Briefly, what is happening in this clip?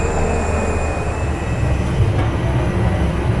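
Cessna Caravan's PT6A turboprop engine and propeller running, heard from inside the cockpit as a steady drone.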